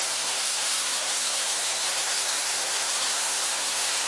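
Waterfall cascading over rock close by: a steady rush of falling water.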